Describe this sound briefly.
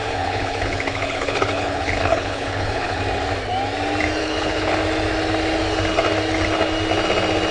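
Electric hand mixer whirring steadily as its beaters whip eggs and sugar into a foam in a stainless steel bowl.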